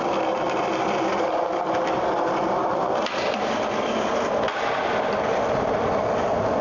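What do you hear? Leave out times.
Skateboard wheels rolling steadily over smooth concrete, with a few brief clacks of the board.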